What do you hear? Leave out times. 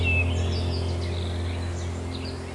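Birds chirping over a low steady hum.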